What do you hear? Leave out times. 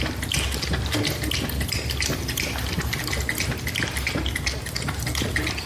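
Dog eating and lapping at a stainless steel bowl.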